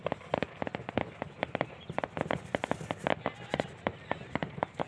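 Firecrackers going off in a rapid, irregular string of sharp bangs, several a second.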